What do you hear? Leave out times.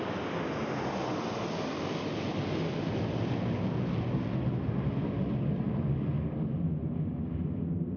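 Boeing 727 jet passing low overhead at high power on a low approach and climbing away, its three Pratt & Whitney JT8D turbofans running. A sound falling in pitch as it goes by.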